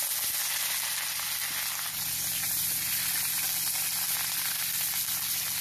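Cauliflower, potato and malabar spinach frying in hot mustard oil in a kadai, with a loud, steady sizzle.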